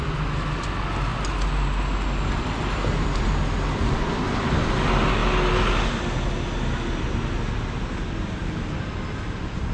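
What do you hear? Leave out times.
Steady city street traffic: a continuous rumble of cars and other motor vehicles.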